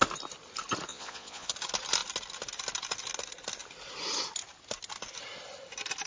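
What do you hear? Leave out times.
Ice climbing gear on the ice: repeated bursts of crackling and scraping as ice tools and crampons chip at the ice, with a few sharp knocks.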